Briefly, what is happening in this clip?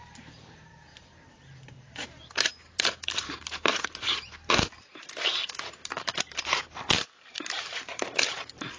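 River crab shells and claws cracking and snapping as they are broken apart by hand.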